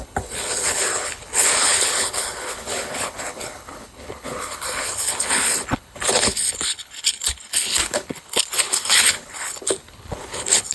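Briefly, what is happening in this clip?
Cotton-gloved hands handling a basketball sneaker: fabric rubbing and scraping over the shoe's rubber, mesh and laces in irregular rustles. There are sharper scratches along the way.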